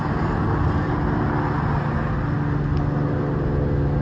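Steady road traffic noise with a low, even engine hum from a vehicle running nearby.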